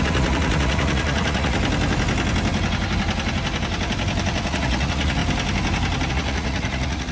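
John Deere compact tractor engine running steadily under the driver as the tractor moves off.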